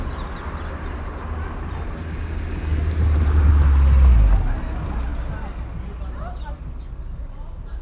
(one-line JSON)
{"title": "refrath, vuerfels, bahnuebergang", "description": "frueher morgen, verkehr und passanten am bahnübergang, einfahrt der bahn, schliessen der schranke, vorbeifahrt bahn, öffnen der schranke, abfliessen des wartenden verkehrs, schulkinder\nsoundmap nrw - social ambiences - sound in public spaces - in & outdoor nearfield recordings", "latitude": "50.95", "longitude": "7.11", "altitude": "69", "timezone": "GMT+1"}